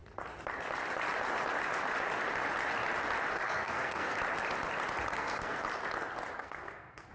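Applause from a crowd of people clapping. It starts suddenly about half a second in, holds steady, and dies away near the end.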